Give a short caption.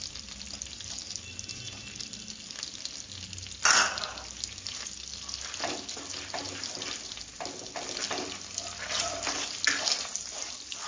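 Moong dal paste frying in melted butter in a kadai: a steady sizzling, crackling hiss.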